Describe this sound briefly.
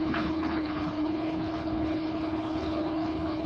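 Isuzu diesel engine of a Link-Belt 160LX excavator running steadily under load as it swings and digs.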